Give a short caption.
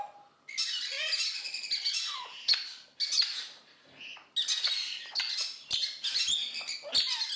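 Young Congo African grey parrots squawking almost without pause in short, harsh, rapid bursts, with their wings flapping, and a few short lower sliding notes in among them.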